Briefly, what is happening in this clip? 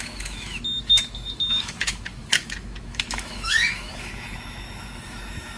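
Conair Curl Secret automatic curler in use: scattered clicks of the tool being handled as hair is clamped into it.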